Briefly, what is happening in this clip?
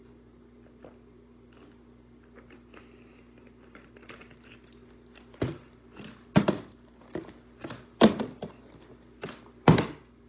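A plastic sports-drink bottle being flipped and landing on a hardwood floor.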